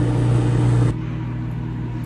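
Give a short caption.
Kitchen sounds.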